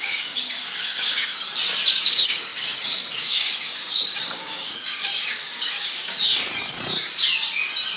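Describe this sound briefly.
Small aviary finches, zebra finches among them, calling continually in short chirps mixed with a few longer nasal, buzzy notes, with occasional wing flutters as birds land and leave.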